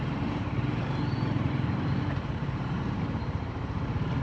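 TVS Apache RTR 310's single-cylinder engine running steadily at low revs while the bike crawls along at walking pace.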